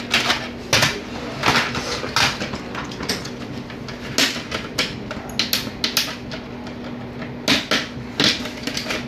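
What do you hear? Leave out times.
Irregular sharp clicks, taps and snaps of a laptop's plastic casing being handled and pried at with a screwdriver and a plastic opening pick, over a steady low hum.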